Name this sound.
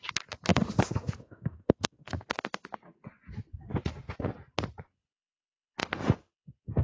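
audio crackle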